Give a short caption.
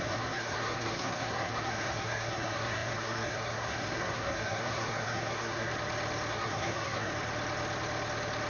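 Caterpillar D4C crawler dozer's diesel engine running steadily at an even, unchanging speed.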